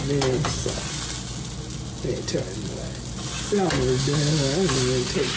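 Sausage patties sizzling in a frying pan, a steady hiss broken by a few sharp clicks. A low voice wavers over it near the start and again from about three and a half seconds in.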